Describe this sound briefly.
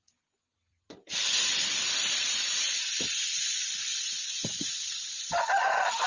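Food sizzling in hot oil in a steel wok.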